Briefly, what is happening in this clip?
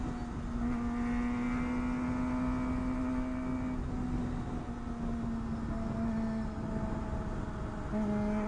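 Kawasaki Ninja ZX-25R's 250 cc four-cylinder engine running at steady high revs under way, its note sagging slowly.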